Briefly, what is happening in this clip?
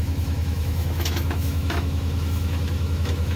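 Tow truck's engine idling steadily with a deep, even hum.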